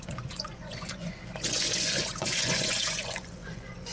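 Hands squeezing raw chicken wings in a bowl of soaking water, with small wet splashes. About one and a half seconds in, the water is tipped out into a stainless steel sink as a loud rushing splash lasting about two seconds, and it then goes quieter.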